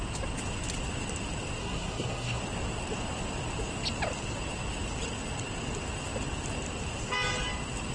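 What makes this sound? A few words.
birds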